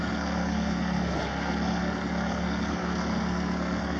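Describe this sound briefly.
1998 Case 580 Super L backhoe's diesel engine running steadily at idle.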